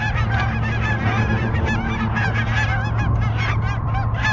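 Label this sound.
goose flock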